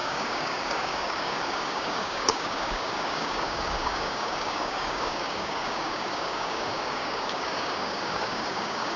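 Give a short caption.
Water of a small mountain creek rushing and splashing over rocks in a steady rush.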